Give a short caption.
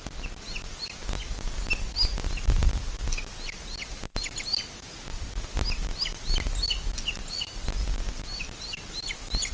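Booted eagle chick calling in short series of thin, high-pitched notes, repeated again and again, typical of begging while the adult feeds it. A low rumble runs underneath.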